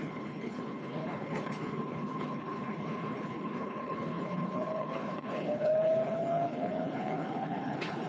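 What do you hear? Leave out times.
Running sound inside a JR Kyushu 303 series electric train's motor car.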